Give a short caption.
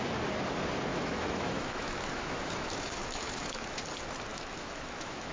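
Steady rush of rain and a rain-swollen creek.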